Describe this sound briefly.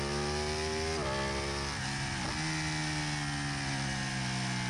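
Ducati 959 Panigale Corse's 955 cc Superquadro L-twin on its stock exhaust, heard from on board while lapping a track. The engine note climbs in pitch under acceleration and falls away as the bike slows for corners, several times over.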